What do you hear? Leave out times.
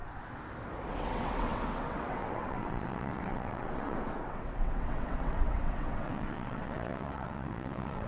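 Airbus A319 jet airliner on final approach, its engines making a steady jet noise.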